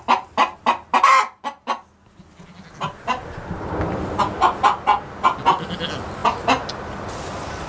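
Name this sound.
chicken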